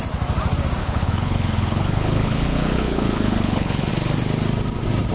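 Small motor scooter engine running at low riding speed, its note swelling up and falling back about halfway through, with wind rushing on the microphone.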